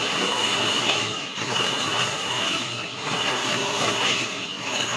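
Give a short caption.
Electric mini food chopper grinding red chillies and shallots to a paste.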